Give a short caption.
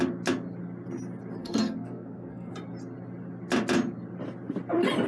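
Metal spatula clicking, tapping and scraping against the gas stove's pan supports and a frying pan as a chapati is turned and lifted over the open flame, in irregular clusters of sharp clatters. A steady low hum runs underneath.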